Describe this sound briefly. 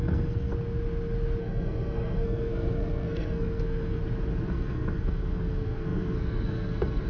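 Ventus cT glider's two-stroke sustainer engine and propeller running steadily in flight, a continuous drone with a steady hum, heard from the cockpit. It is being test-run after repairs.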